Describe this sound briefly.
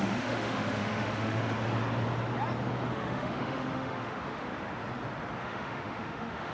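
Road traffic on a busy city street, cars and a lorry passing with a steady engine hum and tyre noise.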